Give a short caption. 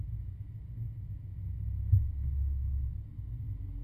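Low, steady rumble of a vehicle engine idling.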